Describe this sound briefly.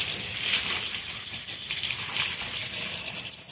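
Water from a garden hose spraying and spattering over fish on a plastic folding table.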